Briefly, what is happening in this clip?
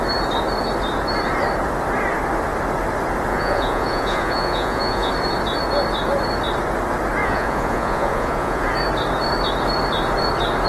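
A bird calling in three runs of short, high, repeated notes over a steady open-air hiss.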